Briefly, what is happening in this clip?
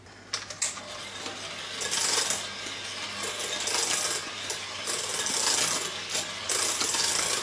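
Moulinex electric hand mixer running, its beaters working lemon zest into thick whipped milk cream in a bowl.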